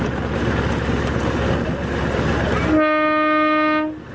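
Steady engine, wind and water noise on board a moving boat, then about three seconds in a single loud boat horn blast, one steady tone held for a little over a second before it cuts off.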